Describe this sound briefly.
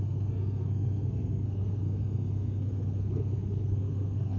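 ATR 72-600 turboprop engines and six-bladed propellers running steadily, a constant low propeller drone with rumble, heard inside the cabin near the front.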